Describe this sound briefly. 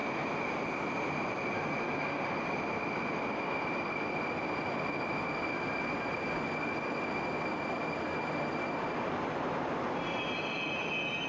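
Moscow Metro train pulling into the station: loud, steady rumble of wheels on rail.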